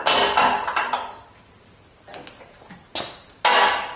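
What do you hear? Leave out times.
Steel swing-out arm of an ARB rear tire carrier being handled and swung, giving a series of metal clanks and rattles, each ringing briefly.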